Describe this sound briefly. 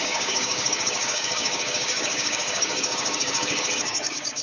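Alternator test bench spinning a repaired Bosch 110 A alternator under test, a steady mechanical running sound.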